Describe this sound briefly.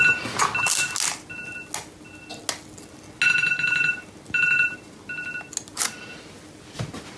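Knife cutting into the crisp baked crust of a sourdough loaf.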